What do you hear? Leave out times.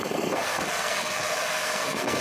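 An engine running steadily with a thin whine.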